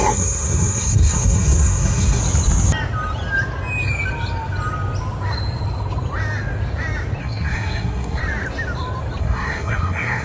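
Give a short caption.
Birds calling in the trees: a run of short chirps and warbles.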